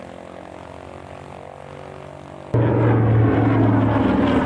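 A vintage single radial-engine propeller plane: a quiet steady engine hum at first, then an abrupt cut about two and a half seconds in to a much louder, steady engine drone as the plane flies overhead.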